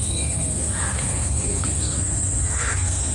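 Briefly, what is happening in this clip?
Repeated harsh, raspy animal calls and short high chirps that fall in pitch, scattered through the whole stretch, over a steady high hiss and a low hum.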